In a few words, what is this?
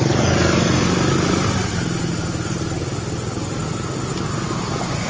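vehicle engine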